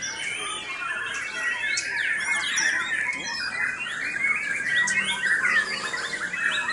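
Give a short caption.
Several caged white-rumped shamas (murai batu) singing at once: a dense, unbroken stream of rapid, overlapping whistled phrases and trills.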